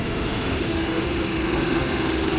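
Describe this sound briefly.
City street traffic with double-decker buses running, their engines humming steadily.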